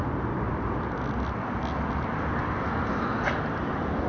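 Steady outdoor background rumble, with a small tick about three and a half seconds in.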